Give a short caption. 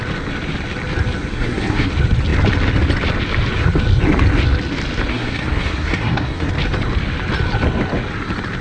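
Mountain bike riding fast down a dirt singletrack: tyres rolling over dirt and leaves, with the clatter of the bike over bumps. Wind buffets the microphone in repeated low surges.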